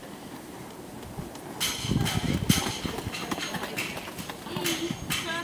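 Pony's hooves on a sand arena at a trot, the hoofbeats starting about two seconds in and growing louder as it passes close by. Voices can be heard faintly near the end.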